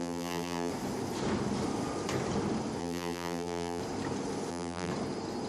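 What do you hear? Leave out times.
Toilet-roll and kitchen-towel wrapping machine running: a steady mechanical noise with frequent irregular clicks and knocks from its conveyors and wrapping mechanism.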